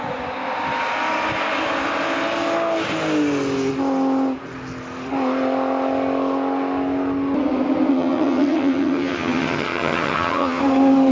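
BMW hill-climb race car's engine running hard at high revs. Its pitch drops a couple of times, and the sound dips briefly about four and a half seconds in, as at a lift off the throttle.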